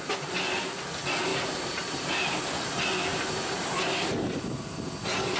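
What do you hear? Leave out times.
Steam locomotive heard from inside its cab: steam hissing in several bursts over the locomotive's steady running noise.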